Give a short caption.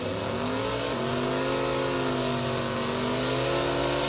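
Drag car doing a burnout: its engine held at high revs while the rear tyres spin and smoke, with a loud hiss over the engine note.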